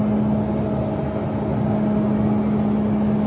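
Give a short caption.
Grape harvester machine working a vineyard row, its engine giving a steady drone.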